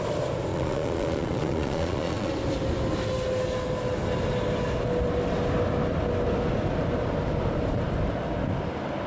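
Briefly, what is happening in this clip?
Jet engines of a Boeing 777 freighter on final approach: a steady rushing engine noise that grows louder as the plane nears, with a whine that slides down in pitch as it passes.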